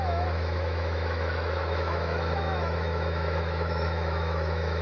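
Crawler bulldozer's diesel engine running steadily at work, a constant low drone.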